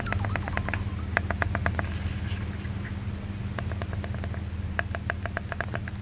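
Buttons on a Hisense TV remote being pressed with the thumb, a run of short, irregular clicks in quick clusters.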